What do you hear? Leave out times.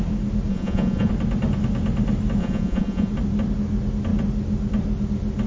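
Tormach CNC mill's stepper-driven axis jogging the table in short moves.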